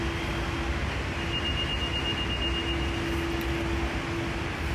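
Steady background noise of an airport waiting area: a constant hiss and rumble with a low, even hum, and a faint high tone for a second or so about a third of the way in.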